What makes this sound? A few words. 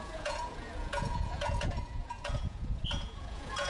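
clinks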